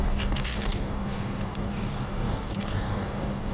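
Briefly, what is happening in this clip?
Food being handled on a foil-lined baking tray: light crinkles and clicks of the foil as fish, herbs and lemon slices are laid in, with birds chirping faintly.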